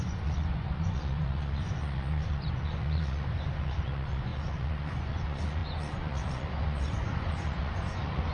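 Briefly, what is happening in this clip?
Outdoor ambience: a steady low rumble with a faint haze of background noise, and scattered short, faint bird chirps.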